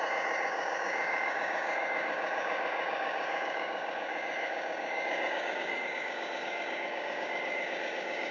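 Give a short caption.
Globe Liner RC tractor-trailer's sound module playing a diesel truck engine note, running steadily.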